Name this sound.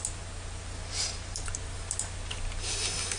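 computer mouse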